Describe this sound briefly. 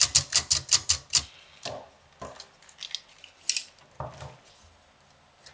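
Metal mechanism of a 1932 Remie Scout portable typewriter being worked by hand: scattered sharp clicks and clatter of its levers, ratchet and typebars.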